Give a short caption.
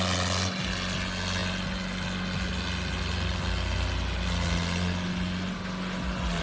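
Tractor diesel engine running hard under the heavy load of a large sugarcane trailer.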